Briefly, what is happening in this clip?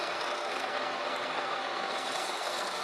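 Metal lathe running with a steady gear hum while a turning tool cuts a small steel workpiece: a hiss and a high thin cutting tone that rises slightly.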